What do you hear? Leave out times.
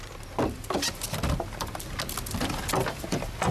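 Irregular knocks, clunks and clicks as the fold-out bed end of a hybrid caravan is packed away, its hinged panels being swung and its latches closed by hand.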